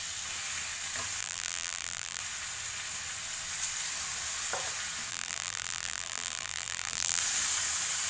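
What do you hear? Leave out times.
Onion, tomato and spice masala sizzling in oil in a cheenachatti (Kerala wok) as raw chicken pieces are added.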